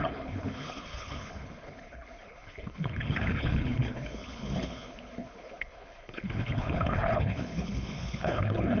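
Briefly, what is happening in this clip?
Scuba diver breathing through a regulator underwater.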